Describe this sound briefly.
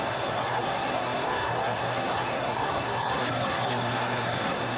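Steady, loud workshop machine noise.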